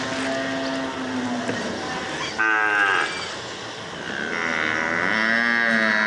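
Cattle mooing: a long low moo, then a short louder, higher call about two and a half seconds in, then another long moo. A sharp click near the end.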